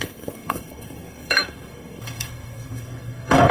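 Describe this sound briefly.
Sharp clinks and knocks of glass and ceramic kitchenware being handled.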